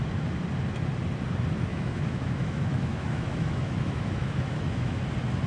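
Many motorcycle engines running together at low speed in a packed, slow-moving queue, a steady low rumble of traffic.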